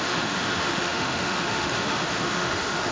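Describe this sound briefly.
Grain truck's engine running steadily to drive the hydraulic dump hoist as the box tips, with rye grain pouring from the tailgate chutes onto the pit grate. A continuous rushing noise carries a few steady whining tones.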